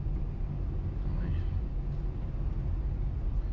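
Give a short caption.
A car being driven, heard from inside the cabin: a steady low rumble of engine and road noise.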